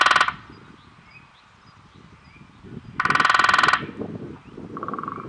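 Woodpecker drumming on resonant wood: two loud drum rolls of very rapid strikes, each under a second long, one right at the start and another about three and a half seconds later, then a fainter, shorter drum near the end.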